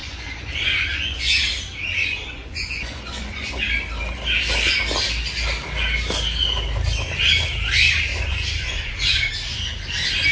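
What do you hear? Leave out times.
Newborn hamster pups squeaking: a stream of short, high-pitched chirps and squeaks, some rising in pitch, over a crackle of seed husks shifting in the bedding.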